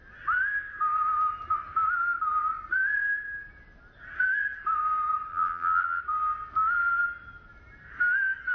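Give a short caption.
A large crowd whistling together for a mass-whistling record attempt, with one whistler standing out clearly.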